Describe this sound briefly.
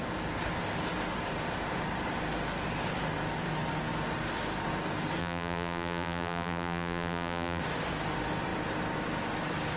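A boat's engine running steadily, a constant drone under wind and water noise.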